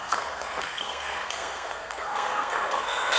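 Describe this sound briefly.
Table tennis ball being played.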